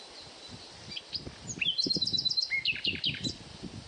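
Small birds chirping: scattered high chirps, then a quick run of short, evenly repeated notes in the second half, over a steady hiss and a faint low rumble.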